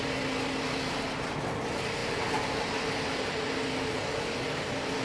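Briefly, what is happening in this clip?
Steady factory-floor machinery noise.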